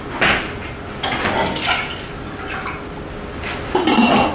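Kitchen handling sounds of a glass jar and a small metal measuring cup: a sharp knock about half a second in, soft scraping while pouring, and a few clinks near the end as the jar is set down and its lid handled.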